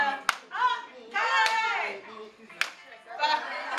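Two sharp handclaps about two seconds apart, between bursts of a person's voice.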